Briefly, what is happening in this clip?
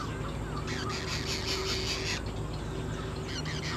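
Little egret chicks calling from the nest: repeated bursts of quick, wavering, nasal calls, over a steady low hum.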